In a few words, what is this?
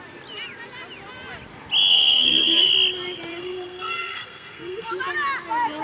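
whistle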